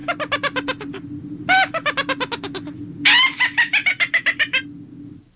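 High-pitched witch's cackle: four bursts of rapid 'heh-heh-heh' notes, each falling a little in pitch, over a steady low tone that cuts off just before the end.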